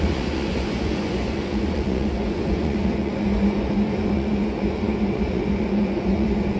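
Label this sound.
electric train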